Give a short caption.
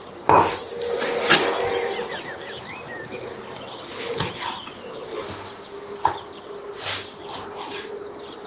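Kitchen knife cutting raw meat on a wooden cutting board: about ten sharp knocks of the blade hitting the board, irregularly spaced with quiet gaps between.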